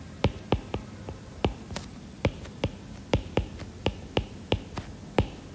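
Stylus pen tapping and clicking on a drawing tablet while writing, as short sharp taps at an irregular pace of about three a second.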